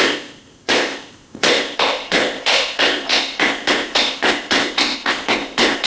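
Wooden threshing flails beaten on a wooden stage floor in the rhythm of threshing grain: three single knocks about a second apart, then a steady, quicker beat of about three knocks a second.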